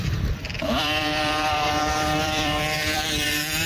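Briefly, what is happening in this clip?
Small dirt bike engine revving.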